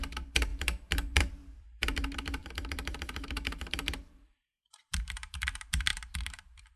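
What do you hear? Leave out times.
Typing on a Ducky One 2 SF compact mechanical keyboard.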